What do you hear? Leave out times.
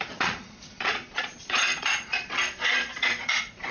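Hand EMT conduit bender and thin-wall steel conduit being worked on a concrete floor.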